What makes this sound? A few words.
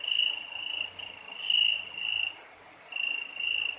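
chirping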